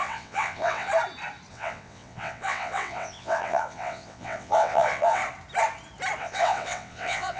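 Border collie barking rapidly and repeatedly during an agility run, about two or three short barks a second with no let-up.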